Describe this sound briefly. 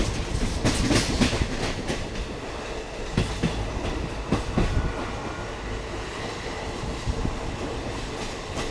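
Train running through a rail yard, heard from on board: its wheels clatter over rail joints and points, over a steady rumble.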